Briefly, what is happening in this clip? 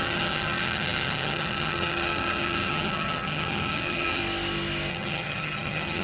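Clarke Shhh low-noise air compressor running with its three pump motors, a steady hum of several tones.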